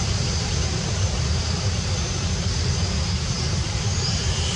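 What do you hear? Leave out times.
Steady outdoor ambience.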